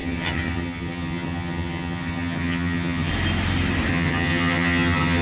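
Street traffic: motor scooters and motorcycles running along the road, with one engine growing steadily louder as it approaches over the last few seconds.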